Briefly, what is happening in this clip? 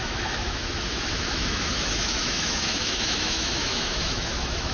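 Road traffic on a rain-wet street, with wind rumbling on the microphone.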